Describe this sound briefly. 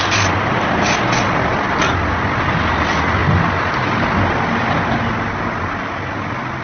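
Handling noise from art materials.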